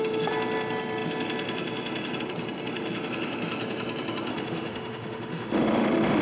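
Benchtop bandsaw running, its blade cutting through small wooden blocks. The sound turns suddenly louder and rougher near the end.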